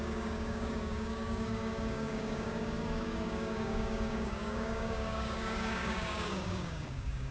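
DJI Air 2S drone's propellers whining steadily as it hovers and comes down to land. A rush of rotor wash swells near touchdown, then the motors wind down with a falling pitch and fade out.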